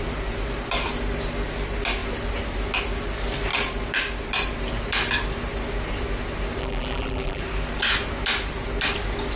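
Metal spoon and fork clinking against a plate while eating: sharp, separate clicks at uneven intervals. One run comes in the middle and a second cluster near the end.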